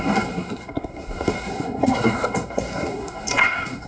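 Handling noise from items being moved into a leather handbag: rustling and light knocks, with one sharp click a little before the end.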